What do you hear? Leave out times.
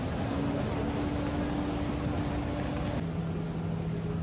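Steady outdoor ambient noise with a low hum, like distant traffic.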